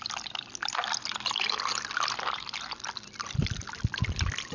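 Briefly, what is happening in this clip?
Bottled tea poured over ice in a glass mug: liquid trickling, with the ice crackling and fizzing as it fills.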